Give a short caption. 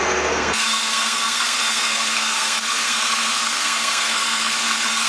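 Metal lathe running while a two-wheel knurling tool is pressed into the turning metal bar, a steady mechanical whir.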